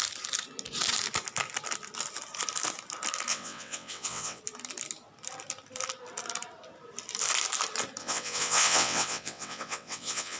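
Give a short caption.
Irregular crinkling and rustling of something being handled, with sharp clicks, in three bursts.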